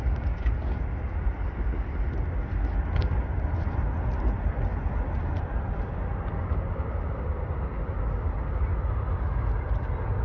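Steady low rumble of passing vehicles, with a rushing hiss above it and a few faint clicks, unbroken throughout.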